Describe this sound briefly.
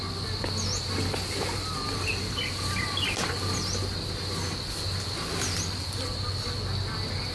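A steady high-pitched insect drone.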